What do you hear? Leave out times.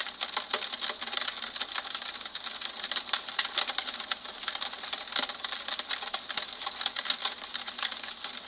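Steady rain on a window: a dense, even stream of fine drop ticks over a hiss, with no change in strength.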